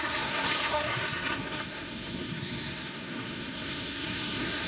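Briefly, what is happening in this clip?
Battery-electric RC AH-64 Apache scale helicopter flying overhead.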